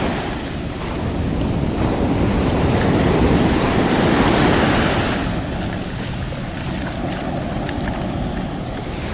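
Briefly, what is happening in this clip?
Small ocean waves breaking at the shoreline and washing up the sand in foamy swash.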